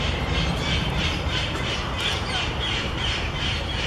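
Caged birds in an aviary calling steadily, short squawking calls repeating about two to three times a second.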